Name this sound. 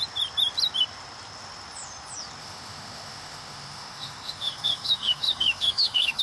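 songbird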